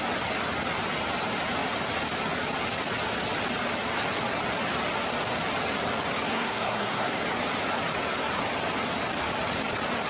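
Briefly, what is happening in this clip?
Heavy rain falling steadily on broad forest leaves, an unbroken downpour.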